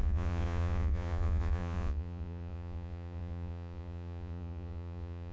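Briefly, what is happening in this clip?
Honda Civic EG's swapped-in GSR (B18C) 1.8-litre DOHC VTEC four-cylinder, heard from inside the cabin on a full-throttle pull.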